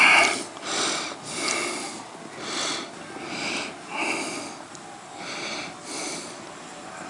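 A man breathing hard and forcefully while straining through a weightlifting set: a run of sharp, noisy breaths, about one a second, the loudest right at the start.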